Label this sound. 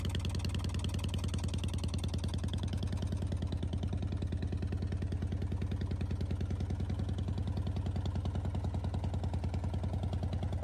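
motorcycle engine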